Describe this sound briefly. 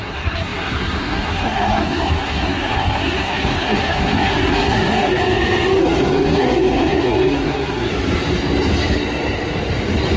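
E231-1000 series electric commuter train pulling away, its VVVF inverter-driven traction motors whining in several stacked tones that rise in pitch as it gathers speed.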